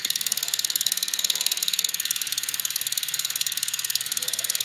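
Simulated Super 8 film-camera sprocket sound from the Super 8 app: a fast, steady clatter of many ticks a second over a high hiss.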